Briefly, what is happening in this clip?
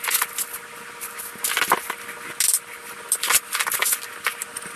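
Scattered light clicks, taps and knocks of hand tools and hardwood pieces being handled on a workbench, with one-handed bar clamps being set on the board, over a faint steady hum.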